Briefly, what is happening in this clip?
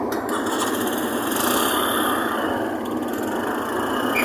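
Diesel engine of a Hyundai backhoe loader running steadily while its boom holds up a heavy concrete cross.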